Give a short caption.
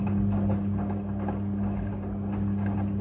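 Midea front-loading washing machine turning its drum in the wash cycle: a steady motor hum with the wet clothes tumbling and many light clicks.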